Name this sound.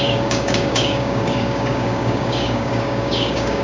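bird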